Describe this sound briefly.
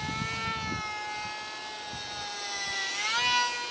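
Ultra-micro RC flying wing's small electric motor and propeller whining in flight, a high steady tone whose pitch rises and falls with throttle. It swells louder several times.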